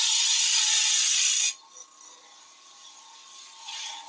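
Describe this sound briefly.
Turning tool cutting the inside of a spinning wooden goblet cup on a lathe.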